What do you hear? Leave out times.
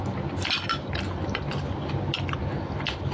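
Close-up eating sounds: wet chewing and mouth noises with scattered, irregular clicks and clinks of a fork and spoon against a glass bowl and plate, over a steady low hum.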